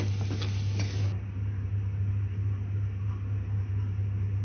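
A steady low hum. In the first second a few spatula strokes scrape the frying pan as fried rice is stirred.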